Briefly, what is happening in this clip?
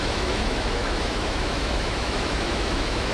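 Steady, loud rush of wind and choppy sea, heard on the open deck of a ferry under way, with a deep rumble underneath.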